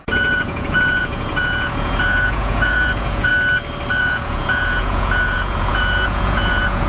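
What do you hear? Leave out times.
Motor grader diesel engine running while its ripper tines drag through gravel.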